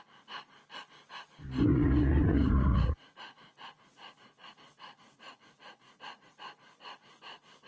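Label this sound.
panting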